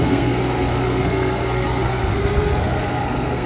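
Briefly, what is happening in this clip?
Snow groomer's diesel engine running under load, a steady low drone and rumble.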